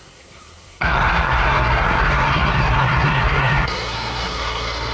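A motor engine running steadily. It cuts in abruptly about a second in, then drops suddenly to a quieter, steady running sound near the end.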